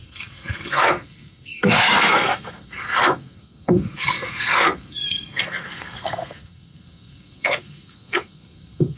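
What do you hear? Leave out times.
A spreader scraping and smearing thick epoxy fairing compound, in irregular strokes of varying length across the foam mixing board and over the fibreglass hull.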